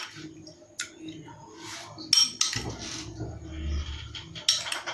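A spoon clinking and scraping against a cut-glass bowl while spooning soft jelly over cake slices: a few sharp clinks, two close together near the end, with softer scraping and squishing between them.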